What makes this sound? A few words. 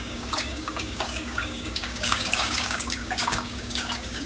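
water splashing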